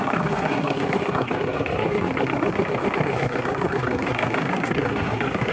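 Compact diesel tractor's engine running steadily as it sets off towing a portable sawmill.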